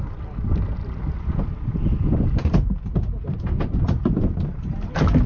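Wind rumbling on the microphone aboard a small boat at sea, with a few sharp knocks or clicks, the clearest about halfway through and again near the end.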